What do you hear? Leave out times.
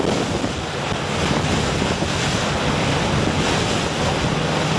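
Wind buffeting the microphone over the steady drone of a boat's engine, with water rushing along the hull as the boat cruises.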